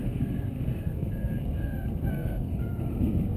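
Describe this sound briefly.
Wind rushing and buffeting over the camera microphone of a paraglider in flight, a heavy low rumble.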